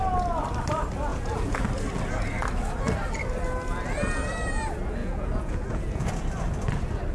Brighton Beach - Basketball and African Percussion
African percussion and basketball, summer on Brighton seafront.